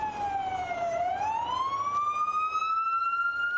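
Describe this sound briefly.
Police siren wailing slowly.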